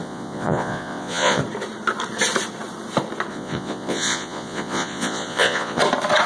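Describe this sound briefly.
Handling noise from a Humminbird fish finder and its snap-on plastic sun cover: scattered hard plastic clicks and knocks as it is lifted, turned over, uncovered and set on a wooden counter.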